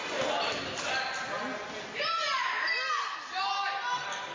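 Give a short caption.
Basketball game play in an echoing gymnasium: the ball bouncing on the hardwood floor, sneakers squeaking in short bursts, and players and spectators calling out.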